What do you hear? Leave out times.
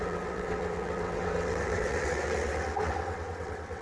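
HŽ class 2062 GM-built diesel locomotive's engine running steadily as it pulls out.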